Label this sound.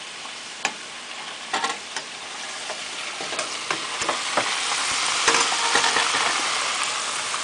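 deep frying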